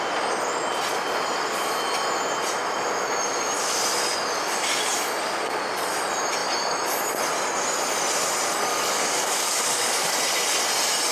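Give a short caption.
GO Transit bilevel coaches rolling slowly through the station's switches, steel wheels squealing with a wavering high tone over a steady rumble.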